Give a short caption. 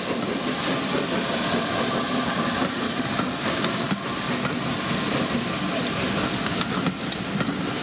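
Hunslet Austerity 0-6-0 saddle-tank steam locomotive working a passenger train past.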